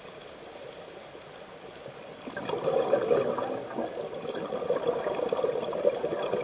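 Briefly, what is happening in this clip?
Scuba diver breathing through a regulator underwater.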